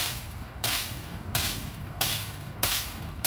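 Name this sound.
sledgehammer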